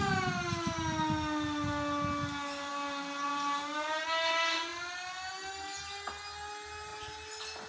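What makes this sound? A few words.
tone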